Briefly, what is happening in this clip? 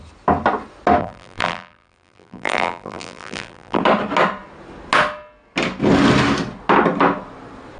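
Hammer blows on a tool held against the rim of an oak barrel: a run of sharp wooden knocks at uneven intervals.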